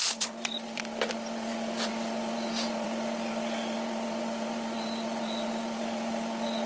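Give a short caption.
Wire-feed welder running a bead where the cross member meets the steel chassis rail.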